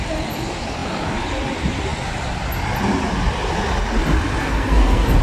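Road traffic: cars driving past close by, a steady traffic noise with a low rumble that swells about three and a half seconds in.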